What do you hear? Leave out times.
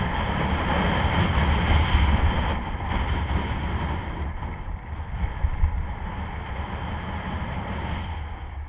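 Skis sliding and scraping over hard groomed snow through a series of turns, the rush of the edges rising and falling with each turn, mixed with wind buffeting the camera microphone.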